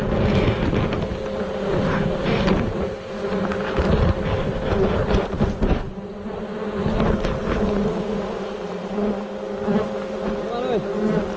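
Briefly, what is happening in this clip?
A swarm of bees buzzing close to the microphone: a steady hum with single bees swooping past in rising and falling whines, over rustling and light knocks from handling.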